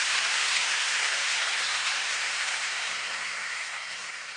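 Audience applauding, a dense, steady clapping that slowly fades away near the end.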